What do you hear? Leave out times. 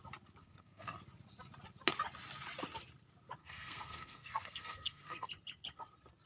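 Chickens clucking and calling on and off.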